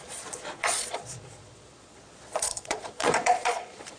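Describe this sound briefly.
Hand ratchet clicking rapidly as the thermostat housing cover nuts are run down and snugged, in several spells with a few sharper knocks in between.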